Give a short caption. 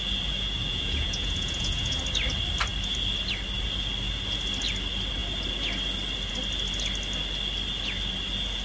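Steady high-pitched insect drone.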